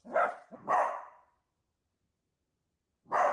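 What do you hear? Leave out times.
French bulldogs barking at a cat outside a glass door.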